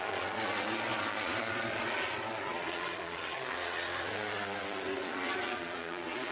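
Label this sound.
engine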